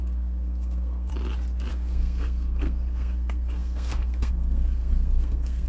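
Mouth crunching and chewing hickory sticks, thin crisp potato sticks, in many short irregular crunches that come thicker from about one and a half seconds in. A steady low electrical hum runs underneath.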